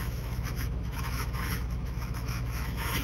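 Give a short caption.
Pen tip scratching across paper in quick, short scribbling strokes as loose hair lines are drawn, with brief pauses between runs of strokes, over a faint steady low hum.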